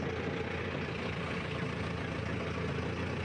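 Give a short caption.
Mahindra Arjun Novo 605 DI tractor's four-cylinder diesel engine running steadily as the tractor drives along.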